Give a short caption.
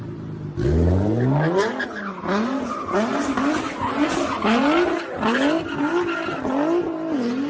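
Nissan GT-R's twin-turbo V6 idling.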